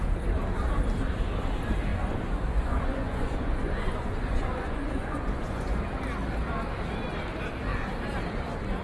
Jiujiang Road, Shanghai - in the corner
Intersection corner, The crowd at the intersection, Traffic Sound, Binaural recordings, Zoom H6+ Soundman OKM II